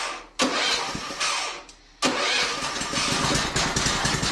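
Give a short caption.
Sears Suburban 12 garden tractor engine being cranked over in a few short starter bursts.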